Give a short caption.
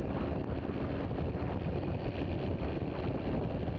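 Small motorcycle on the move: a loud, steady rush of wind on the microphone and road noise, with the bike's engine droning beneath.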